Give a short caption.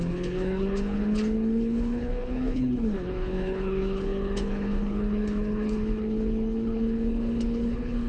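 Honda Civic EK4 rally car's engine heard from inside the cabin under hard driving.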